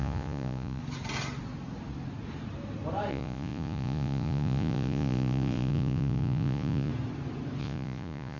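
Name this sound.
engine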